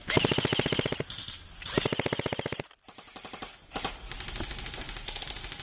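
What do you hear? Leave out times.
Airsoft electric rifles (AEGs) firing full-auto.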